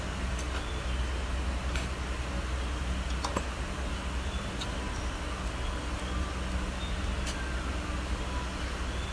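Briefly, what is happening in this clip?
Steady low hum with an even background hiss, broken by a few faint clicks, the first few while cage fittings are being placed.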